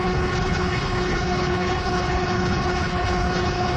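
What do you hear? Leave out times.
Electric motor and propeller of a Mini Drak flying wing at steady cruise, heard from its onboard camera: a steady droning whine on one pitch that sinks very slightly, over a hiss of rushing air.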